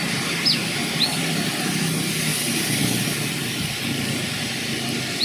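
Steady low rumble of city traffic, with three short high chirps between about half a second and one and a half seconds in, and the same three chirps again at the very end.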